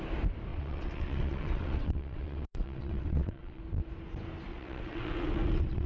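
Jet engines of a Boeing 787-9 Dreamliner taxiing at low power: a steady rushing with a faint steady hum, mixed with wind buffeting the microphone. The sound breaks off for an instant about two seconds in.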